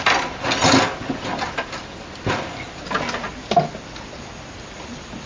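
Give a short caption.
Scattered light knocks and clicks at irregular intervals.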